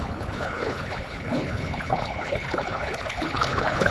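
Small wind-driven waves on a lake lapping and gurgling against the shore in irregular little splashes and clicks.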